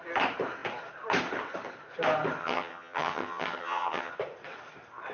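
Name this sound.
footsteps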